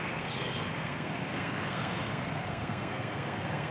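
Steady traffic noise of many motorbikes and scooters riding past in a dense, slow stream, their small engines blending into one continuous hum.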